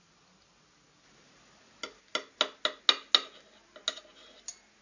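Metal knife and fork cutting food on a ceramic plate, clinking against it: a quick run of about six sharp chinks starting about two seconds in, then a few lighter taps.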